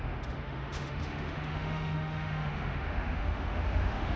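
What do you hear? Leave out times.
Road traffic on a city avenue.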